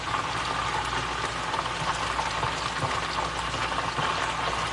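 Chicken wings deep-frying in a pot of hot oil, a steady bubbling crackle.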